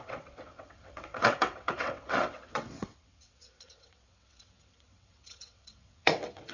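Packaging of a Hot Wheels toy car being handled while the car is freed from it: plastic and card rustling and crinkling for about three seconds, then a few faint clicks and one short knock about six seconds in.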